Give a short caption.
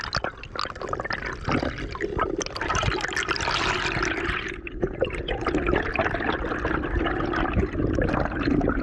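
Water sloshing and gurgling around a freediver's camera.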